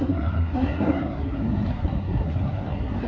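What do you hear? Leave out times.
JR Central 313 series electric train running along the line, heard from inside the front car: a steady low rumble of wheels on rail, with a few faint knocks from the track scattered through.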